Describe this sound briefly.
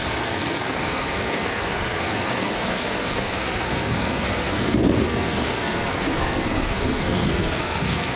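Heavy thunderstorm rain pouring steadily.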